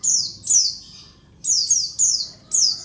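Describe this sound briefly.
Female white-eye (pleci) calling noisily.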